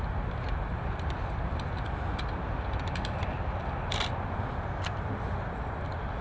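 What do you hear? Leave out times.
Steady low outdoor rumble with a few faint clicks and taps.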